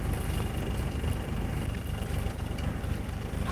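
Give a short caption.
A steady low rumble.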